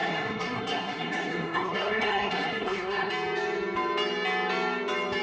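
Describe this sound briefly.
Swinging church bells (Italian 'a slancio' bells, probably cast by Paolo Capanni) ringing a full peal.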